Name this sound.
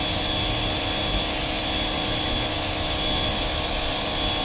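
motor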